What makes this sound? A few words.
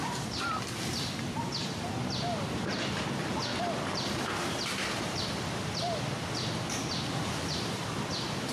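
bird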